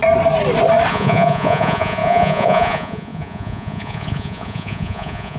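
A long metal ladle stirring chicken pieces in broth in a large aluminium degh: liquid sloshing, with a few knocks and scraping against the pot. It stops about two and a half seconds in.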